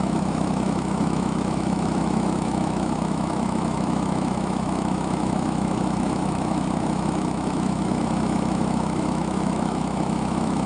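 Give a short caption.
Small single engine of a homemade motorized sled running steadily at an even speed while the sled travels.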